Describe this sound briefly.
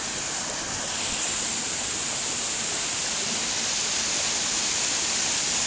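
Small waterfall.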